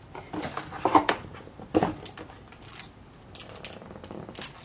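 Irregular rustling and sharp clicks from handling unboxed merchandise and its packaging: cloth being bundled up, then a small pin card being handled. The loudest rustles come about one and two seconds in.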